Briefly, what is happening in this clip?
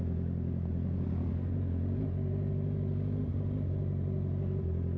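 Honda CB650R's inline-four engine running steadily through a loud exhaust while riding.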